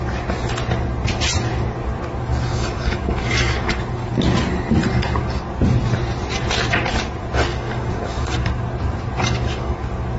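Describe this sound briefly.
Trading cards being handled and sorted on a table: scattered light clicks and rustles at irregular intervals, over a low steady hum.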